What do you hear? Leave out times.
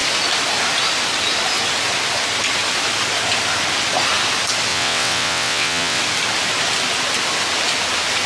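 A steady, even hiss with no pitch, unchanging throughout, with a few faint clicks on top.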